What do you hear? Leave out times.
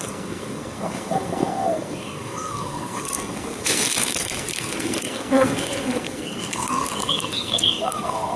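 Outdoor ambience with scattered short bird chirps and calls over a faint insect buzz.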